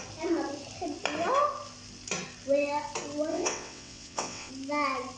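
A metal spatula stirring and scraping scrambled egg and tomato in a frying pan, about six strokes with short squeaky tones, over a steady frying sizzle.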